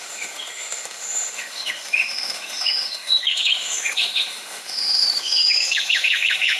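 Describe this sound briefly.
Common nightingale singing a run of varied phrases: rapid trills and clicks, and long held whistles. Under it is the steady hiss of rain falling on foliage.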